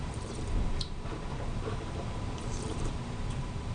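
A man sipping spirit from a small glass and tasting it: a few small wet mouth sounds and a sharp click about a second in, over a steady low room hum.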